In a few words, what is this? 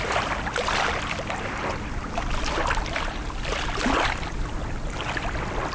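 sea waves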